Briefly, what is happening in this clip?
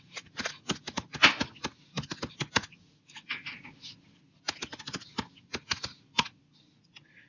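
Typing on a computer keyboard.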